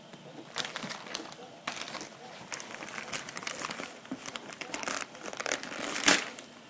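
Wrapping paper crinkling and tearing as a small child pulls at a wrapped present, starting about half a second in, with one louder rip late on.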